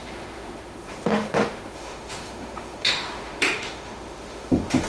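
Plastic water bottle handled: a few sharp plastic clicks and crackles, the two loudest about one and a half seconds in, then a couple of low thumps near the end.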